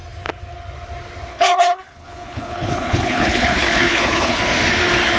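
Class 18E electric locomotives approaching and passing close by. A low rumble with a steady hum, a short horn toot about one and a half seconds in, then a louder rushing rumble as the locomotives go past.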